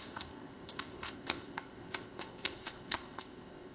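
The plastic express keys on a Huion H640P pen tablet being pressed by a thumb, giving a quick, irregular run of small clicks that stops near the end.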